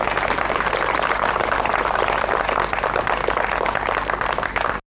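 Crowd applauding: many hands clapping in a dense, steady patter that cuts off abruptly about five seconds in.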